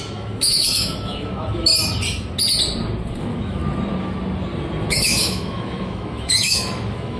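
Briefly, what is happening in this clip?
Lutino Fischer's lovebirds calling.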